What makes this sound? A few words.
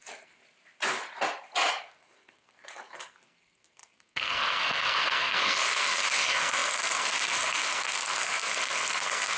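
frying chicken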